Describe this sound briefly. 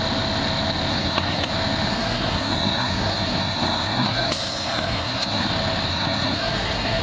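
Fire engine's engine running steadily with a constant whine over it. The engine is kept running, as at the scene of a fire.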